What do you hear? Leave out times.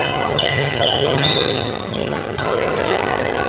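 A handball bouncing and striking the hard court floor in a series of sharp knocks, amid voices calling out, all echoing in a large sports hall.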